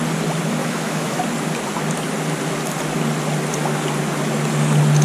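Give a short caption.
Shallow river water running over a riffle, a steady rushing hiss, with a low steady hum underneath.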